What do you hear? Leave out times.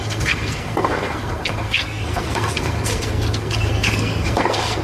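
Tennis rally on a hard court.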